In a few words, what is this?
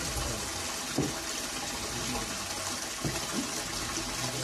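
pouring liquid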